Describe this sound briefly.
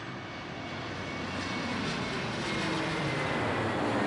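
Twin-engine jet airliner on landing approach with gear down, passing low overhead.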